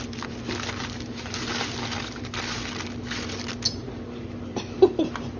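Dry freeze-dried macaroni and cheese powder poured from a plastic food pouch into a pot of hot water, the pouch rustling as it is shaken empty. A few sharp clicks come near the end.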